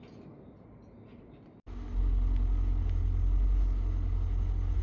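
BMW E39 M5's S62 V8 idling steadily through its stock factory exhaust: a deep, even rumble that comes in suddenly about one and a half seconds in, after faint background noise.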